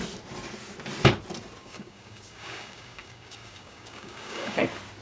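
Objects being handled and set down on a workbench: a knock at the start, a sharp louder knock about a second in, rustling and shuffling between, and another short, louder noise near the end.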